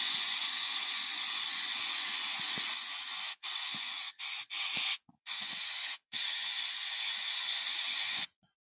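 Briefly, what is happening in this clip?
Compressed-air paint spray gun hissing as it sprays paint, in long bursts broken by a dozen or so short pauses as the trigger is released and pulled again.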